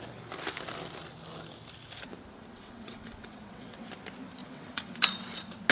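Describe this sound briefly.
Skateboard wheels rolling on concrete, with sharp clacks of the board.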